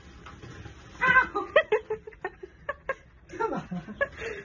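A person's voice in short pitched bursts, about a second in, around two seconds and again near the end, over a low steady background.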